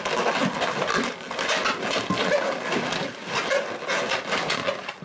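Latex twisting balloons (260-size) rubbing and squeaking against each other and against the hands as they are folded and wrapped around one another, in a rapid, irregular run of short squeaks and rubs.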